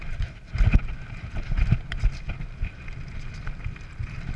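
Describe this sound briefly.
Mountain bike riding down a rocky, gravelly trail: the tyres rumble over stones and the frame and parts rattle and knock at every bump, with some wind noise on the microphone.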